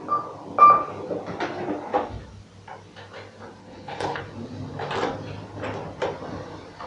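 Kone lift car-panel push button being pressed and tapped over and over, a string of plastic clicks and knocks, with two short beeps about half a second in as the call for floor 5 registers. A low steady hum runs underneath.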